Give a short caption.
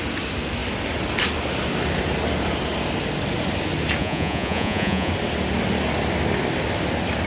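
A motor vehicle engine running steadily at idle.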